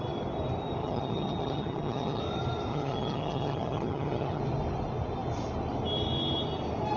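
Steady hum of road traffic, with a faint tone that slides down near the start and then rises and falls again about two to three seconds in.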